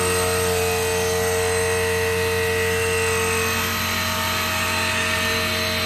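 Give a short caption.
Blade 450 3D electric RC helicopter spooling up: after a few clicks.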